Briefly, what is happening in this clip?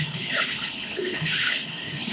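Shredded chicken sizzling in a nonstick frying pan while a spatula stirs it, with scattered light scrapes and clicks of the spatula against the pan.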